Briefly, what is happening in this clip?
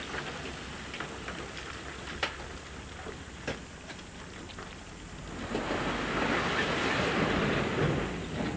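Heavy-equipment diesel engine running while loose rock and stone tumbles and clatters.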